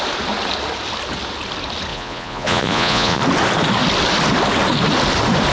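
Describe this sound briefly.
Rushing, splashing water of a river swollen by high water around a packraft, with wind buffeting the microphone.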